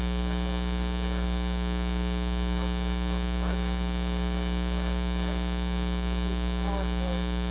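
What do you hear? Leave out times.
Steady 60-cycle mains hum, a low buzzing drone with a stack of overtones, that goes on unchanged with the boomboxes silent. The uploader puts it down to the camera being powered from its AC adapter while recording.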